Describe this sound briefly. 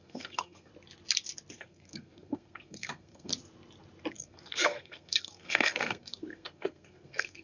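Close-miked eating of a seafood boil in Cajun sauce.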